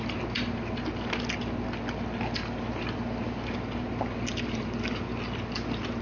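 Close-miked mouth sounds of eating with the hands: chewing with scattered soft wet clicks and smacks. A steady low hum runs underneath.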